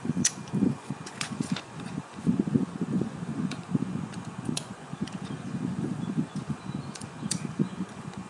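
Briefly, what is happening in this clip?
Plastic LEGO tiles and bricks being handled and pressed onto a plate: sharp clicks scattered throughout, over low rubbing and thumping from the hands working close by.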